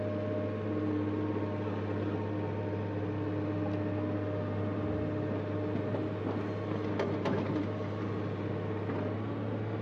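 JCB JS175 excavator's diesel engine running steadily under load, heard from the cab, with a pitched whine that comes and goes as the arm works. A brief clatter about six and a half seconds in as the bucket's soil drops into the truck body.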